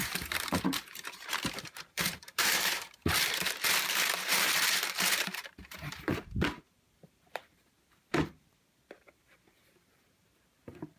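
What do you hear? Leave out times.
Shoebox tissue paper crinkling and rustling as a pair of sneakers is lifted out of the box, in two long stretches.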